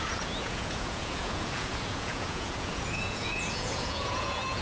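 Outdoor rural ambience: a steady low background hum with faint bird chirps, a few short high calls coming about three to four seconds in.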